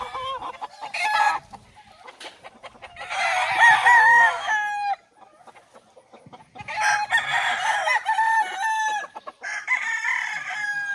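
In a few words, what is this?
rooster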